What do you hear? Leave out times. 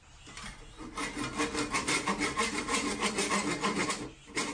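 Small hand saw sawing through a round turned wooden knob held in a lathe chuck, in quick back-and-forth strokes.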